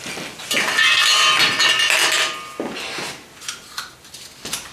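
Lots being stirred by hand inside a metal trophy cup, a loud rattling clatter with a metallic ring for about two seconds, followed by quieter rustling of a paper slip as it is unfolded.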